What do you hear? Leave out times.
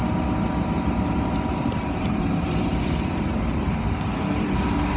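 Automatic car wash heard from inside the car's cabin: a steady rush of water spray over the car with the low rumble of the wash machinery.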